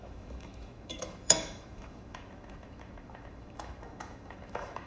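Metal fork set down in a ceramic bowl, clinking sharply once about one and a half seconds in, with a few fainter clicks and knocks after.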